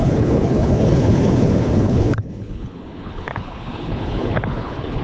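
Sea surf washing over rocks, with wind buffeting the microphone. The loud rush drops off suddenly about two seconds in, leaving a quieter wash of waves and a couple of faint clicks.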